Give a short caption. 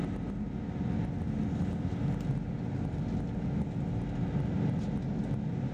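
Train running at speed, heard from inside the carriage: a steady rumble of wheels on track with a low, even drone underneath.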